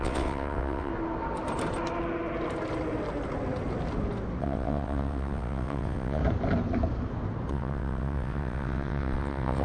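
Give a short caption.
Rad Power electric bike's hub motor whining as it rides along, its pitch climbing as the bike speeds up and sliding down as it slows, over heavy wind noise on the microphone. A few short clicks and rattles come through along the way.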